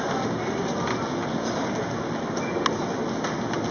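Steady low rumbling background noise of a supermarket aisle, with a few faint clicks.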